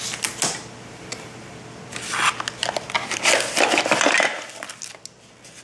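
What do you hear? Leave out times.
Unboxing handling noise.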